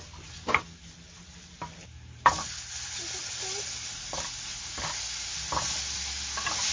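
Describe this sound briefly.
Frying in a granite-coated wok: garlic cloves go into hot oil with scattered sharp clicks and taps.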